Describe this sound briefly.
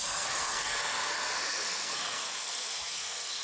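Steam locomotive 241-A-65, a French 241 A class 4-8-2, venting steam from around its cylinders in a loud, even hiss.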